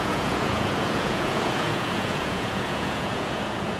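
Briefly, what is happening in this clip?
Street traffic noise, with a motor vehicle passing close.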